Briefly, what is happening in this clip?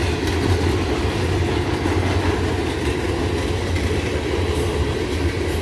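Empty covered hopper cars of a freight grain train rolling past at about 28 mph.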